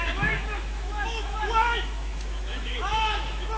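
Footballers' voices calling out to each other on the pitch, several overlapping shouts heard from a distance over a steady low hum.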